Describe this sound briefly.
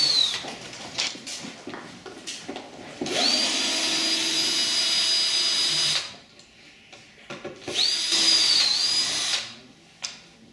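Bosch cordless drill-driver driving screws into a wooden table frame: four runs of a high, steady motor whine, each spinning up and winding down, with clicks and knocks of handling in between.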